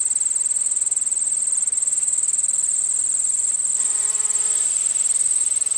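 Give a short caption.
A steady, high-pitched insect chorus of continuous shrill trilling.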